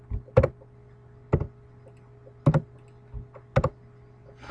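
Separate keystrokes on a computer keyboard: about five sharp clicks, roughly a second apart, while a spreadsheet formula is typed and entered.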